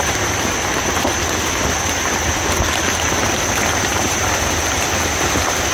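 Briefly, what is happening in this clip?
Water dripping from the soaked forest canopy after the rain has stopped: scattered drops ticking on leaves and the wet canvas over a soft even hiss. A steady high-pitched insect drone runs underneath.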